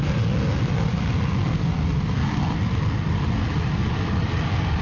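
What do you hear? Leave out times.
Loud, steady jet noise of an F-16 fighter's single afterburning engine on take-off at full afterburner.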